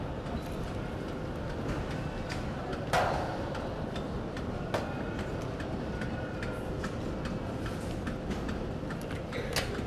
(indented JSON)
{
  "title": "Heraklion Airport, Heraklion, Crete - baggage belt",
  "date": "2012-09-24 02:41:00",
  "description": "ambience of the luggage hall. passengers picking up their bags. mic close to the baggage conveyor belt.",
  "latitude": "35.34",
  "longitude": "25.17",
  "altitude": "36",
  "timezone": "Europe/Athens"
}